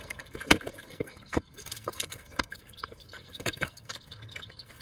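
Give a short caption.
Hand-tool work on a steel trailer hitch under a car: irregular metallic clicks, knocks and ratcheting.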